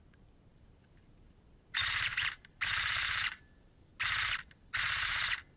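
JG M4 airsoft electric gun firing four short full-auto bursts, each under a second long, the gearbox buzzing through each string of shots.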